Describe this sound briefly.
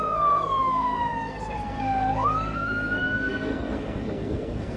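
Emergency-vehicle siren in wail mode on a moving car.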